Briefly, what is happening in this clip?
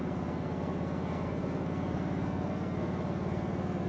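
1943 Harley-Davidson WLC's 45-cubic-inch flathead V-twin engine running steadily on the road, heard from the rider's seat, its pitch shifting a few times as the revs change.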